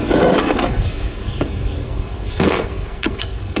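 A few light clicks and knocks from handling a screwdriver against the hard plastic body of a Henry vacuum cleaner during teardown. The sharpest knock comes a little past halfway.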